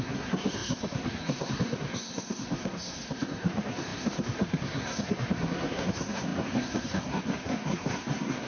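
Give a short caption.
Freight train wagons rolling past at speed, the wheels clattering in a steady run of clicks on the rails.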